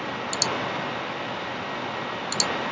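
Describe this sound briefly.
Computer mouse clicking.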